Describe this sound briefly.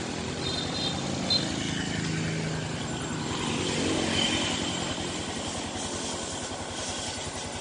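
Honda Future Neo FI's single-cylinder fuel-injected four-stroke engine idling steadily and quietly.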